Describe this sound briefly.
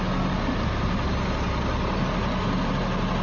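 Automated side-loading garbage truck running steadily while its hydraulic arm lifts a wheeled trash cart.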